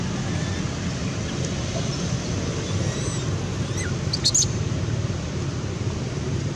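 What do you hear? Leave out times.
Steady wind rumble on the microphone.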